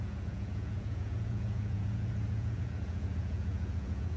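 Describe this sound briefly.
A 460 V8 pickup engine idling steadily.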